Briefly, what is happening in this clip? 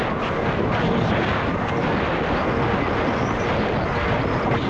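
Jet ski running under way, its engine drone mixed with loud, steady rushing wind and water noise on a GoPro camera's microphone.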